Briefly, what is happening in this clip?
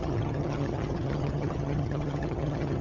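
Steady vehicle running noise, heaviest in the low end, with a faint steady hum and no distinct exhaust beats.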